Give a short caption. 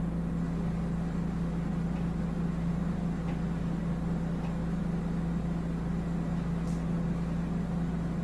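FoodSaver vacuum sealer's pump motor running with a steady, even hum as it draws the air out before sealing.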